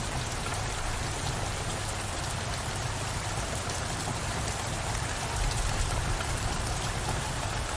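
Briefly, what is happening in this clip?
Steady downpour of rain.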